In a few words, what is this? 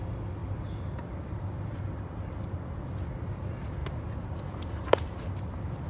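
insects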